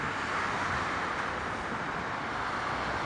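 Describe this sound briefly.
Steady outdoor rushing noise of wind and distant road traffic.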